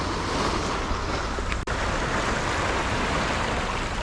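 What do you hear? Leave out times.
Sea surf washing and splashing over shoreline rocks, a steady wash of noise, with wind rumbling on the microphone.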